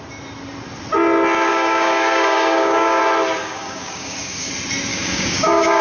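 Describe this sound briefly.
Amtrak passenger train's diesel locomotive air horn sounding a crossing pattern.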